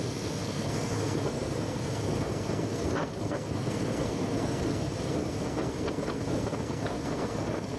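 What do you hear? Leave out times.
Khlong Saen Saep express boat's diesel engine running steadily under way, with rushing water along the hull.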